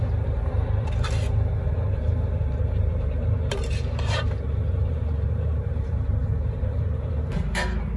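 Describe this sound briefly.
Metal ladle stirring cooked rice in a large aluminium pot, with a scattering of short scrapes and knocks of metal on the pot's side over a steady low rumble.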